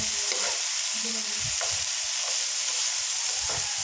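Diced beef, potato, carrot and chayote sizzling in a hot oiled frying pan while being stirred and turned with a spatula, the spatula scraping across the pan a few times.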